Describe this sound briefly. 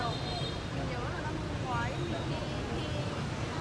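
A young woman talking over a steady low rumble of street traffic.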